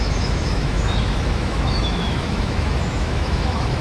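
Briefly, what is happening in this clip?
Small birds chirping and singing in short, scattered calls throughout, over a steady low background rumble.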